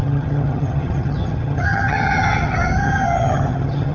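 A rooster crowing once, starting about two seconds in and lasting under two seconds, its call rising and then falling away.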